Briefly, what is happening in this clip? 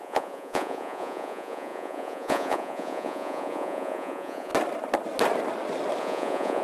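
Aerial fireworks shells bursting in sped-up playback: about ten sharp bangs, several in quick pairs. Under them runs a continuous din of sped-up voices.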